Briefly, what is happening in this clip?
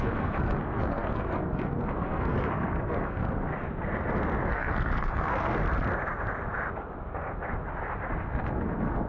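Heavy wind buffeting on a GoPro's microphone as a BMX bike runs fast downhill on asphalt: a loud, continuous rumbling rush with a few sharp clicks.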